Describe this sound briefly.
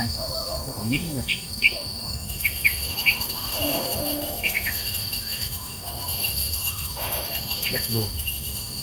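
Insects keep up a steady, high-pitched drone in riverside vegetation.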